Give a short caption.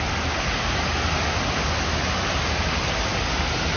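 Steady, even rushing noise with a low rumble underneath, holding level throughout with no distinct events.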